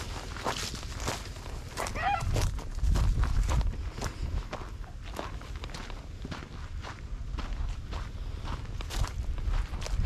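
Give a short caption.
Footsteps crunching through dry grass, twigs and brush, irregular and continuing throughout. A few low rumbles come through.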